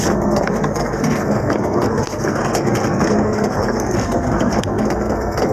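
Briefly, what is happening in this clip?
Mitsubishi L300 van's engine running steadily, heard from inside the cab, mixed with heavy rain on the van's body and windows.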